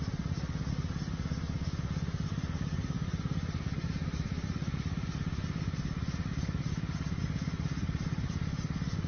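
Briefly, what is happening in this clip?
Motor scooters running slowly along a road: a steady engine hum with road noise.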